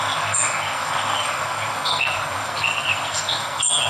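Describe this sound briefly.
Shallow brook trickling steadily, with several birds singing over it: short warbling notes and sharp, high double chirps.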